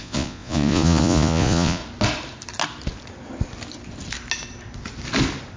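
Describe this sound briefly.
A large cardboard box being handled and turned over on a concrete floor: scattered knocks and thumps.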